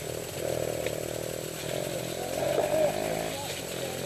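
A small engine running steadily, its pitch wavering and briefly rising and falling about three seconds in.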